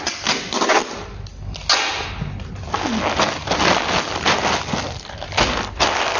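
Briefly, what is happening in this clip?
Plastic parcel bag crinkling as it is turned and handled.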